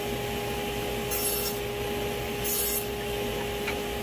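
Cut wooden pieces being handled and set down on a table saw's top: two brief clatters about a second and a half apart, over a steady hum, with a background hiss that cuts off near the end.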